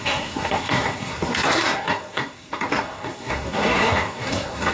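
Hand screwdriver driving screws through a light fixture's metal mounting bracket into the wall box: irregular metallic clicking and scraping, with louder rasps about one and a half seconds in and again near four seconds.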